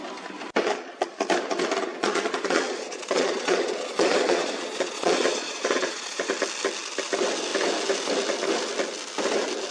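Fireworks crackling and popping in a dense, continuous stream of small cracks, louder from about half a second in.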